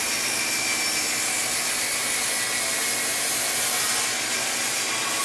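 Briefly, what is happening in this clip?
DeWalt miter saw running and cutting through a thick softwood board, a steady mechanical whine and saw noise.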